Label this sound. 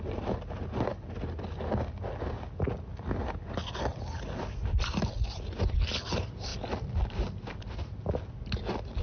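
ice eating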